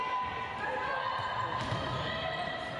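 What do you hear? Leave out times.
Basketball game sounds on a wooden sports-hall court: a ball bouncing as it is dribbled, with sharp knocks scattered throughout, under the shouted calls of several players and spectators.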